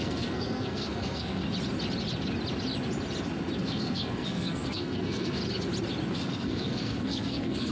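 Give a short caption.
Small birds chirping in many short, high notes, over a steady low background rumble.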